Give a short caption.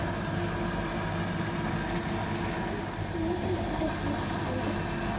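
Steady background hum with hiss.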